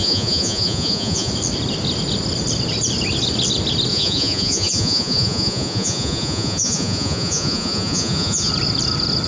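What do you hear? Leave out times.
Steady, high-pitched, pulsing chorus of insects such as crickets or cicadas, with short clusters of bird chirps breaking in several times.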